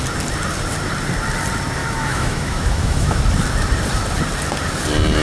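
Steady low outdoor rumble on a cattle ranch, with a faint short call about one and a half seconds in and a short animal call near the end.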